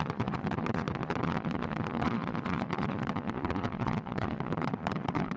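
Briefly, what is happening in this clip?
Aerial fireworks display at its finale: many shells bursting at once in a dense, continuous barrage of bangs that doesn't let up.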